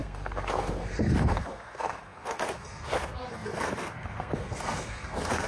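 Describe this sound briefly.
Footsteps on snow and dry brush.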